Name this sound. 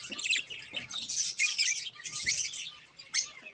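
budgerigar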